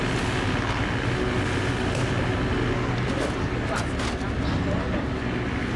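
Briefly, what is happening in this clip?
Outdoor flood-cleanup din: a heavy machine's diesel engine runs steadily under scattered scrapes and knocks of shovels and brooms working wet mud, with indistinct voices around.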